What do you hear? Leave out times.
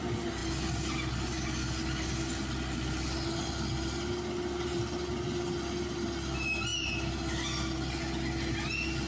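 Komatsu PC78UU-6 mini excavator working, its diesel engine and hydraulics running with a steady hum.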